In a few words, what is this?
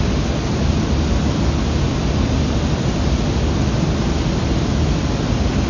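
hiss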